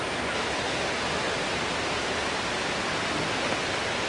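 Steady, even hiss of outdoor background noise with nothing pitched in it, and a single faint click near the end.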